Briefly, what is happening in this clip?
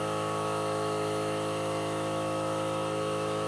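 Dodge Challenger engine held at high revs during a tyre-smoking burnout.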